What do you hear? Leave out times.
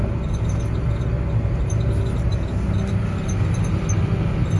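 Tractor engine running steadily, a low drone heard from inside the cab, with faint high ticks scattered through it.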